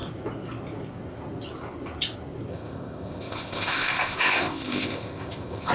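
Eating sounds from a meal of soup tteokbokki: light clicks of chopsticks and spoon on dishes, then louder wet liquid sounds of the broth about four seconds in and again near the end.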